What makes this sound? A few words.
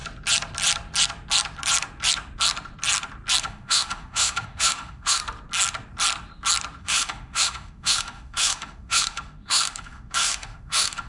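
ratchet wrench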